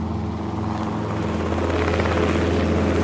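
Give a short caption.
Camera drone's propellers and motors buzzing steadily in flight.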